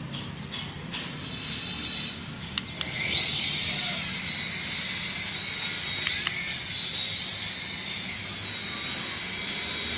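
Toy remote-control helicopter's small electric rotor motors spinning up about two and a half seconds in, then a steady high whirring hiss with a whine that wavers and rises in pitch now and then as it flies. Before the spin-up only a low hum and a few faint ticks.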